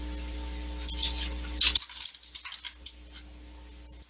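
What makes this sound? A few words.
mouse clicks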